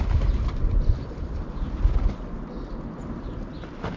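Birds calling, cooing like pigeons or doves, over a low rumble that fades after about two seconds.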